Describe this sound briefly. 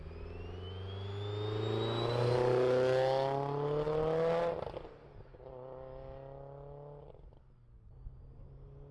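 Mitsubishi Evo X's turbocharged four-cylinder under hard acceleration.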